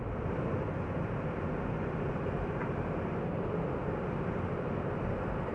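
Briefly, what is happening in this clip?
Steady engine and road noise of a moving vehicle, heard from the vehicle itself, with a faint engine hum that shifts in pitch now and then as it drives in traffic.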